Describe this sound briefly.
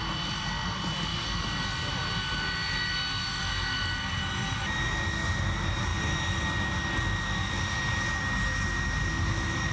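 Aircraft turbine engine running loud and close: a steady high whine over a deep rumble.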